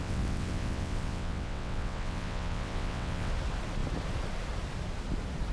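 Ocean surf washing up on a sandy beach, a steady rushing noise, with wind buffeting the microphone as a low, fluttering rumble underneath.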